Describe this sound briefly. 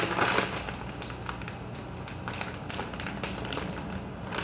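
Plastic bag of dried noodles crinkling and crackling as it is handled and squeezed.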